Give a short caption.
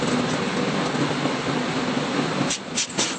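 Red-hot iron being forged.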